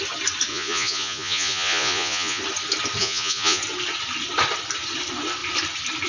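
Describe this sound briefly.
Garlic sizzling in hot oil in a wok.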